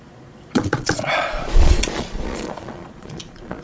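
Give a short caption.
Disposable utensils clicking and scraping against a plastic takeout tray of tteokbokki.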